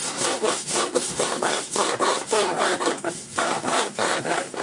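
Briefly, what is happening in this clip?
Long-handled brush scrubbing back and forth over a diamond-plate metal floor in quick, rasping strokes.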